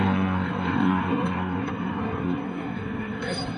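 A motor vehicle engine running steadily, its pitch drifting slightly, with a brief high-pitched metallic clink about three seconds in.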